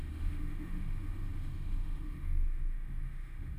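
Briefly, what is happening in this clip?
Volvo 740 GL driving on a snowy road, heard through a camera mounted on the outside of the car: a steady low engine drone mixed with wind and tyre noise.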